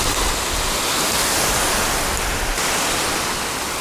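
Ocean surf washing steadily onto the beach, with wind rumbling on the microphone that eases about three seconds in.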